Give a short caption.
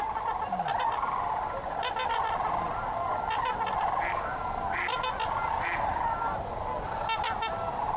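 A dense chorus of many sandhill cranes calling at once as flocks pass overhead.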